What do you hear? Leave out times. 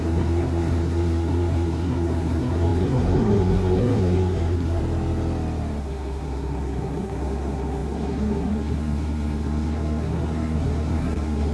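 ATV engine running steadily while the quad pushes a front snowplow through snow.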